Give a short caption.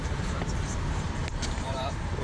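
Steady low rumble of engine and road noise inside a moving passenger van's cabin, heard at highway speed.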